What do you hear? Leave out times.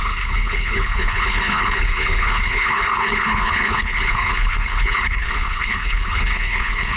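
BMW R 1200 GS boxer-twin engine running steadily under way, with constant wind and road rush over the microphone.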